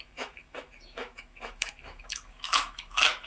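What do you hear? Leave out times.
Close-up eating sounds: crisp bites and crunchy chewing of a raw green vegetable stalk, heard as many irregular sharp clicks.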